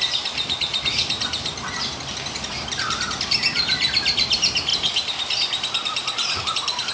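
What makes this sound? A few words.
lovebird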